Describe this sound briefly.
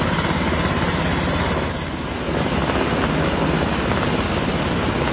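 Helicopter hovering overhead during a hoist rescue, its rotor and engine running steadily and loud.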